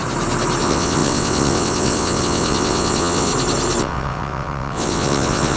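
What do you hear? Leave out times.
Bean pump on a DeepRock DR-150 drill rig running, a fast even mechanical clatter over the rig's idling engine.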